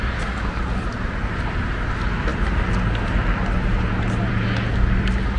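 Footsteps on a concrete trail as scattered light clicks over a steady outdoor background hiss and a low rumble on the microphone.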